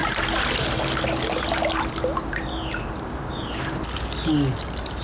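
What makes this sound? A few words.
water splashing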